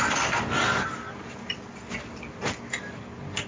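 A few faint, scattered clicks and ticks over quiet room tone.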